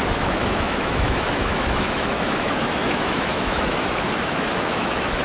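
Distant road traffic heard through the woods: a steady, even rush of noise with a low rumble underneath.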